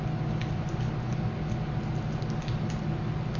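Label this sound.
tape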